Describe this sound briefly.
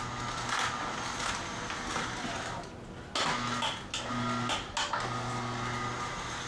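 Horizontal masticating juicer's motor running with a steady hum as stems of poor man's pepper are fed into its auger, with many sharp cracks and snaps as the stalky stems are crushed.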